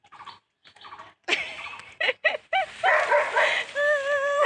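Short, high animal cries that bend sharply in pitch, followed near the end by a held, wavering whine.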